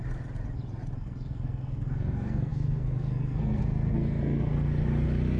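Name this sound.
vehicle engine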